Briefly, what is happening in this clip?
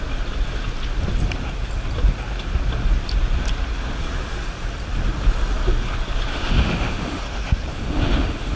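Wind buffeting the microphone over a steady low rumble aboard a party fishing boat.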